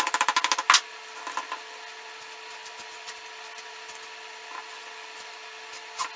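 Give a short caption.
Hands working a glued-up wooden stave urn on a workbench: scattered light knocks and clicks.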